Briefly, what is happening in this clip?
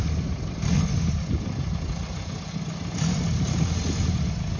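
Tuned 1.9 TDI diesel engine of an off-road 4x4 revving hard, its pitch repeatedly climbing and dropping under heavy throttle.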